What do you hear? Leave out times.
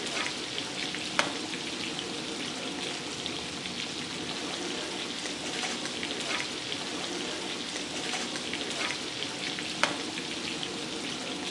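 Marinated chicken pieces deep-frying in a large kadai of hot oil: a steady sizzle full of small crackles, with two sharp clicks as a perforated ladle scoops out pieces.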